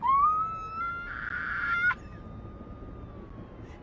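A man's high-pitched squealing laugh: one long squeal, rising in pitch, for about two seconds, breathier near its end, then it breaks off.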